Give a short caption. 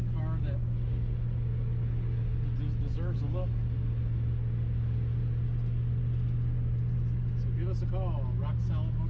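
1967 Plymouth Fury III driving at a steady cruise, heard from inside the cabin: a loud, even low engine and road drone that holds one pitch throughout.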